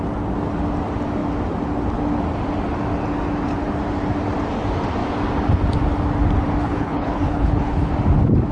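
Business jet on final approach: its engines make a steady, even drone with a constant hum. Wind buffets the microphone throughout, with stronger gusts near the end.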